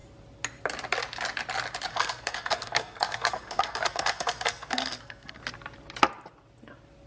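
Iced coffee being stirred in a glass with a metal stirrer, a quick run of clinks against the glass and ice for about four seconds. A single sharp clink follows near the end.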